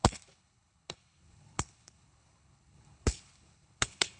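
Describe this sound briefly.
Burning split kindling crackling.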